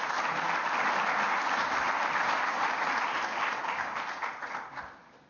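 Audience applauding at the close of a talk, fading away about four and a half seconds in.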